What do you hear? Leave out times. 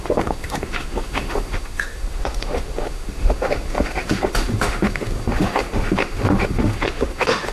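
Close-miked chewing and biting of gumbo with rice, shrimp and sausage: a dense, steady run of short mouth clicks and smacks.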